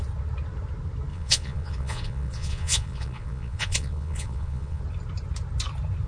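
Close-up eating sounds from a seafood-boil mukbang: a few scattered sharp mouth smacks and clicks from chewing and handling shrimp, over a low steady rumble.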